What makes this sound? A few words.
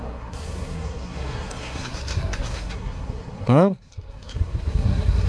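motorcycle engine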